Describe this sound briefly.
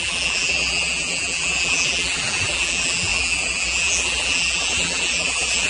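Pressure washer wand spraying water onto wet deck boards: a steady hiss of the jet, its tone wavering slightly as the spray sweeps across the deck.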